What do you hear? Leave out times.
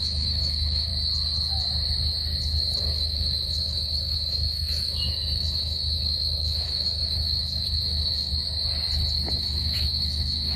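A steady chorus of insects, likely crickets, trilling on one high pitch without a break, over a low steady rumble.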